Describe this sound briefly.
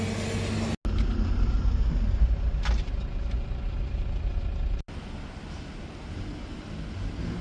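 Vehicle engine noise: a steady idling-engine hum on a street.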